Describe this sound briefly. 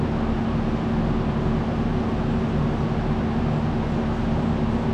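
Heavy diesel engine of a front-loader garbage truck idling, a steady low hum that doesn't change, with a couple of brief clicks.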